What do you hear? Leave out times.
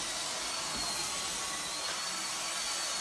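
Stick vacuum cleaner running steadily with a high-pitched motor whine.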